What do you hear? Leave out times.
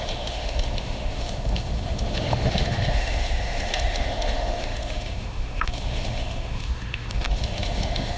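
Underwater sound through a camera housing: scuba divers' exhaled bubbles over a steady low rumble of the water.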